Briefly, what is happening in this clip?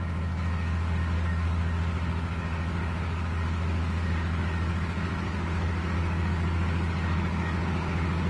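Komatsu D58P crawler bulldozer's diesel engine running steadily with a deep drone as it pushes dirt.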